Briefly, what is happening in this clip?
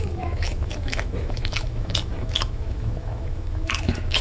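Close-up chewing of rice and curried tilapia fish head eaten by hand, with many short sharp mouth clicks and smacks.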